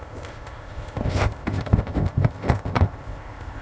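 Footsteps on a tarmac road: a few irregular shoe scuffs and taps over a couple of seconds.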